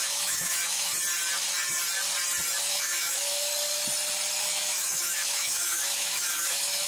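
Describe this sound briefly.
Electric power tool running with a steady motor whine while its cutter works wood, giving a scraping noise that swells and eases in repeated passes.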